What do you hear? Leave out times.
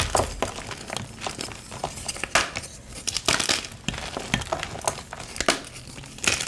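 Blocks of dyed gym chalk being crushed and crumbled by hand: irregular crunches and snaps.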